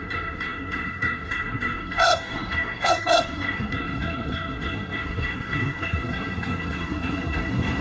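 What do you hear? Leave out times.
A work train passing close by.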